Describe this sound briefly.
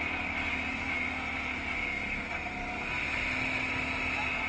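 Quad ATV's engine running steadily under way.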